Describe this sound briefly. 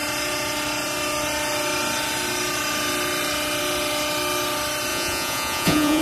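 Hydraulic power pack of a vertical clothes baler running with a steady hum.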